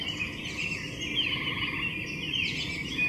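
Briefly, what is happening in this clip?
A dense chorus of many small birds chirping and twittering continuously, with short overlapping trilled calls.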